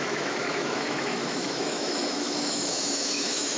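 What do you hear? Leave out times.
Model railway train running past on the track.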